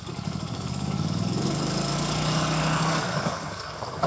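Golf cart's small engine running under load as the cart drives through deep dry leaves. It grows louder about one and a half seconds in and eases off near the end, over a steady rustling hiss of leaves under the tyres.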